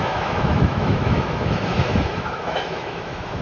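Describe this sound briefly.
Container freight train passing at speed.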